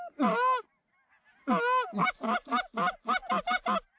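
Goose honking: two drawn-out honks in the first second, a short pause, then a rapid run of about eight short clucks that stops just before the end.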